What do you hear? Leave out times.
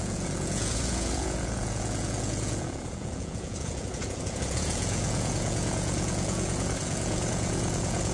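Small five-cylinder radial engine running steadily with its wooden propeller spinning.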